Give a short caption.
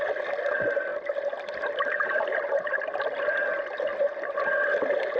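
Underwater sound picked up through an action camera's waterproof housing: muffled water movement and gurgling with a steady hum and scattered faint clicks.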